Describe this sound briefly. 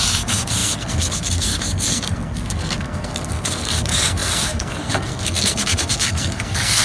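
Wooden cabinet door being sanded by hand with sandpaper to take down the old finish before painting.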